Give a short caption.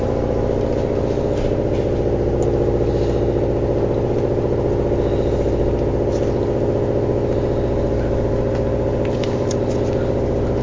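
A machine running with a steady, unchanging hum. Faint light ticks and scrapes come and go over it, in step with a wooden stick spreading and scraping epoxy putty.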